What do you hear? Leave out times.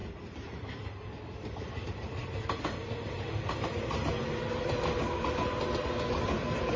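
JR 115 series electric multiple unit passing, its wheels clacking over rail joints.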